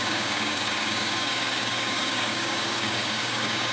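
Cordless drill spinning a Honda UT3 quarter-midget engine over at a steady speed of about 1200 rpm, a continuous even motor whir. The engine is being turned so its ignition timing can be read with a timing light.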